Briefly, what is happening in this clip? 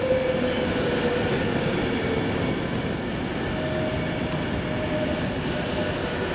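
Locomotive-hauled container freight train passing at speed.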